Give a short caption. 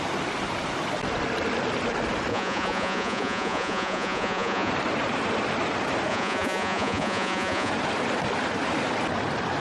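A mountain stream rushing steadily over rocks.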